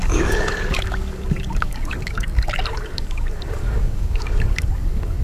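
Light splashing and trickling water as a smallmouth bass is held by its lip at the river's surface, its body and tail stirring the water in small irregular splashes.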